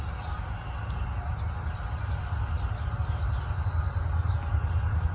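Outdoor ambience: low wind rumble on the microphone, with a few faint bird chirps.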